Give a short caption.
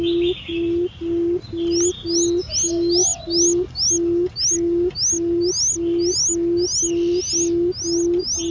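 Female barred buttonquail's booming call.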